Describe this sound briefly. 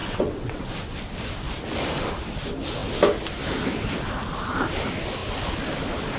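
Warm terry-cloth facial mitts wiping over a bearded face to wash off cleanser: faint, scratchy rubbing of towelling against beard and skin that swells and fades with each slow stroke, with a few light taps.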